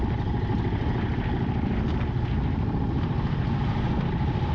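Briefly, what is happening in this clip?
Small outrigger fishing boat's engine running steadily under way, with spray splashing and the hull slapping through choppy waves.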